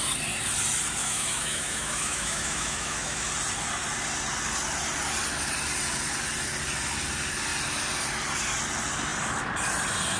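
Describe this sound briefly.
Pressure-washer lance spraying chemical cleaner onto a truck trailer: a steady hiss of spray over a steady low hum.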